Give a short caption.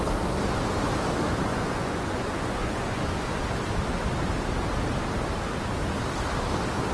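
Storm waves breaking in gale-force wind.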